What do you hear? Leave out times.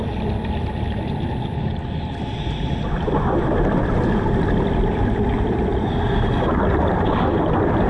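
Underwater ambience.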